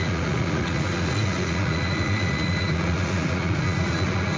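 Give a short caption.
SpeedLight SL-1150M laser cutting machine running while it cuts corrugated cardboard: a steady loud machine noise.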